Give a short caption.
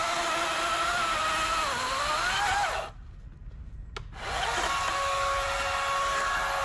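Wild Badger 40V brushless battery chainsaw cutting through a fallen pine branch in three runs, with short pauses between them. Its high electric motor whine shifts and dips in pitch as the chain bites into the wood.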